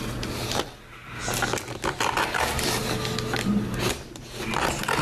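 Scattered clicks and taps with plastic crinkling: hands working the plastic packaging of a Nerf blaster and its darts.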